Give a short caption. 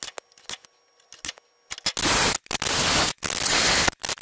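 Light clicks and knocks as a steel caster mounting plate is set on the tube.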